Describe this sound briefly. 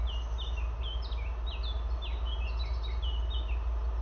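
Low rumble of a distant train approaching, growing steadily louder.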